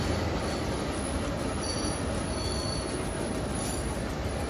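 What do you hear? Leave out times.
Nilgiri Mountain Railway toy train running through a stone tunnel: a loud, steady rumble of wheels on rails, echoing off the tunnel walls.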